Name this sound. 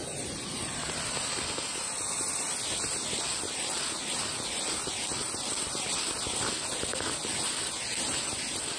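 sparkler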